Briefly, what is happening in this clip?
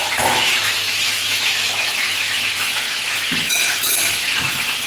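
Chicken pieces frying in a pan of oil, a steady sizzle, with a few sharp knocks of a utensil against the pots as the cooking is stirred.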